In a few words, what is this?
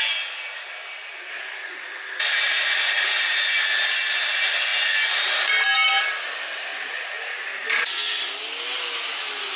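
circular saw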